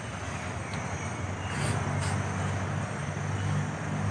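Low steady hum of a motor, louder from about one and a half seconds in, with a couple of faint light taps.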